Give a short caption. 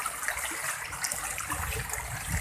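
Water splashing and churning as a densely stocked pond of catfish thrashes at the surface, feeding on scattered pellets, with many small crackling splashes.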